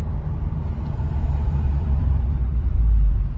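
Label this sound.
car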